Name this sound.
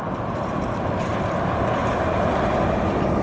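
vehicle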